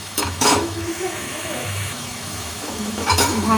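Shredded cabbage sizzling faintly in hot oil in a nonstick kadai, with a steel spatula knocking against the pan twice about half a second in and again near the end.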